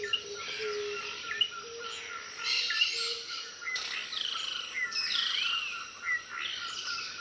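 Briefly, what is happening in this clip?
A dense forest chorus of many birds chirping and calling over one another.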